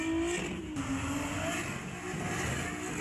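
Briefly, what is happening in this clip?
Toyota Chaser's big-turbo 2JZ straight-six revving hard under drift. Its pitch swings up and down over and over as the throttle is blipped and held, with sharp cracks here and there.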